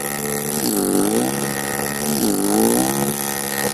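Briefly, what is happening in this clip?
Pneumatic air chisel running against stone as it cuts along a template outline. Its buzz rises and falls in pitch as it works.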